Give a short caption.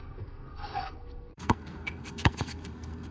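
A basketball bouncing on an outdoor hard court as a player dribbles: repeated sharp bounces at an uneven pace, mixed with scuffs of shoes on the court surface.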